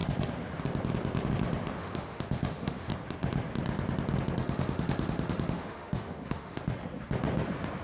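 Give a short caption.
Many machine guns firing full-auto at once along a firing line: a dense, overlapping stream of bursts with only a few brief lulls.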